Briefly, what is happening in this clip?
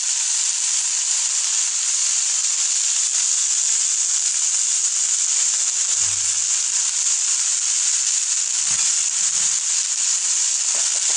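Fresh fenugreek leaves and green chillies sizzling in hot oil in a kadai, a steady high hiss.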